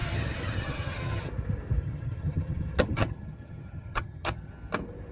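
Coffee vending machine dispensing a drink into a paper cup: a steady hiss of pouring over a low hum that stops about one and a half seconds in, then several sharp clicks.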